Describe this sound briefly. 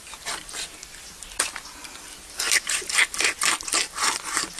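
A heavy cleaver scraping along a fish's skin in quick rasping strokes to take off the scales, with several single sharp chops of the blade through the fish into a wooden chopping block.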